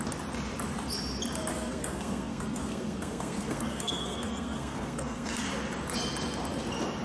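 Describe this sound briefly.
Table tennis balls bouncing on tables and striking bats, heard as irregular sharp clicks and short high pings, over background voices and the steady noise of a large sports hall.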